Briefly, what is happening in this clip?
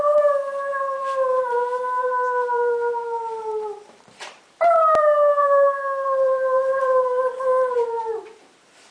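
A person howling four long, slowly falling 'ooo' notes with short gaps between them, to get a chiweenie (Chihuahua–dachshund mix) to howl. During the third and fourth notes the dog starts to join in with rough, wavering howls.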